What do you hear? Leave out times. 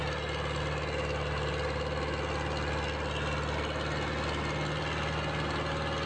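Powertrac Euro 60 tractor's diesel engine running steadily under load while pulling a single disc harrow through the soil.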